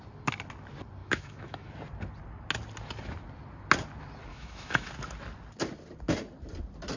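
Split firewood being handled on gravel: about eight sharp, irregular wooden knocks and clacks as the pieces strike one another.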